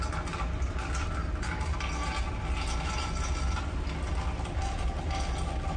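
Filtered water running from a purifier filter outlet tube into a plastic cup, as rusty water is pushed through a three-stage filter set (sediment block, post carbon, nano membrane). A steady low hum runs underneath.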